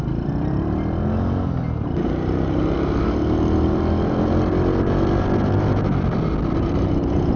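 Honda Super Cub's small single-cylinder four-stroke engine running under way, its pitch rising slowly as it accelerates.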